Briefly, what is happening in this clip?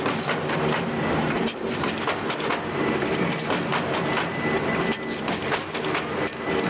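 Heavy-duty hexagonal gabion mesh weaving machine running, its wire-twisting rollers and bobbins making a steady, dense metallic clatter of rapid clicks.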